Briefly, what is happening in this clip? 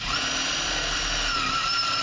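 Cordless drill spinning a brass wire brush against a car's rusty wheel hub to clean off rust, with the brake rotor off.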